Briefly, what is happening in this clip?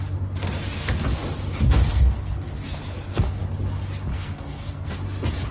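A few knocks and thumps of something being handled or set down.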